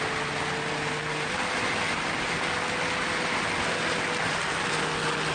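Torrential rain falling on a sailboat, heard from inside the cabin as a steady hiss, with a low steady hum beneath it.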